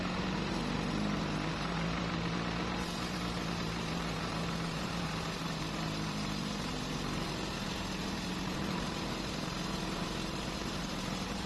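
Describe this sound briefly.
Large vertical band sawmill running and cutting through a big trembesi (rain tree) log: a loud, steady machine drone with the noise of the blade in the wood, its low pitch shifting slightly as the load changes.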